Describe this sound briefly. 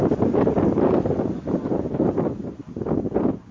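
Wind gusting on the microphone over the swish of tall dry grass being walked and dragged through.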